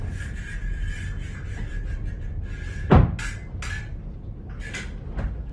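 Stage rapiers clashing and scraping in a sword fight: a quick run of blade contacts, then a heavy thud about three seconds in, the loudest sound, followed by a few separate clinks.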